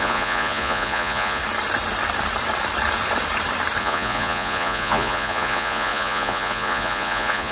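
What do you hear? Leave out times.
Breaded ham and cheese rolls deep-frying in hot oil in a pan, the oil sizzling and bubbling steadily.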